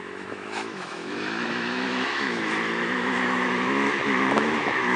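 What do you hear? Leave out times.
Distant ATV engine growing louder as it comes nearer, its pitch rising and falling as the throttle is worked while it climbs through sand.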